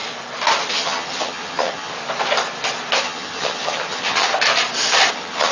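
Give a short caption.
Scattered clicks and knocks with a stretch of rustling: small hard objects and fabric being handled at close range.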